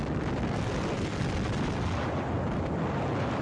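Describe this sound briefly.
Loud, steady wind rush buffeting the microphone on a moving motor scooter, mixed with the scooter's engine and road noise.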